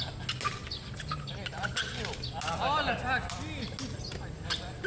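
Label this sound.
takraw ball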